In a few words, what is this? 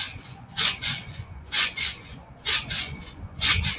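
trampoline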